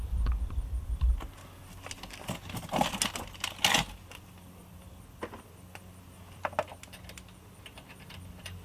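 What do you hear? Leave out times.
Dewalt pneumatic impact wrench on its lowest setting, loosening a car's lug nut: a few sharp clicks of the socket and handling, short bursts of the air motor.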